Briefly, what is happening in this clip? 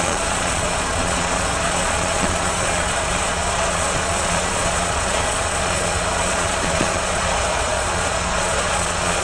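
A vehicle-mounted winch runs steadily, hauling a loaded wood sled up a slope on its cable, over the vehicle's idling engine.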